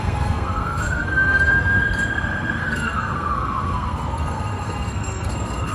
ambulance sound
sound of ambulance, siren
siren, ambulance, firetruck, emergency